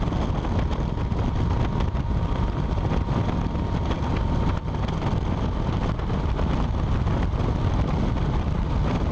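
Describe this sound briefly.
Motorcycle riding at steady speed, heard mostly as heavy wind buffeting on the camera's microphone, with the engine running underneath.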